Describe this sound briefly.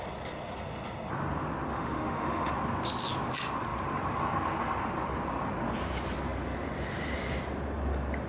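Steady low rumble of vehicle noise, broken by a few sharp clicks and knocks.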